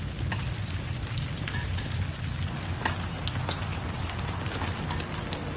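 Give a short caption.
Light freezing drizzle pattering and dripping on iced-over trees and ground: a steady run of small ticks, with a low steady hum underneath.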